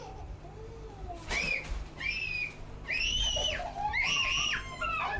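Young children shrieking in play: four short, very high-pitched squeals in quick succession, with other voices lower down.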